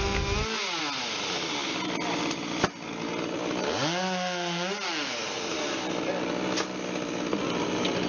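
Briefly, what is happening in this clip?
Chainsaw running, its engine revving up and down several times.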